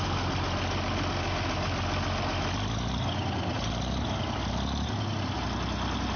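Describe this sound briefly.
Six-cylinder diesel tractor engine running steadily, heard from the driver's seat.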